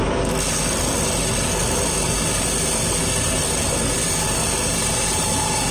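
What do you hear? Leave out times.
Wood lathe running with a grit-coated metal abrasive plate held against the spinning wooden cone, a loud, steady grinding of grit on wood.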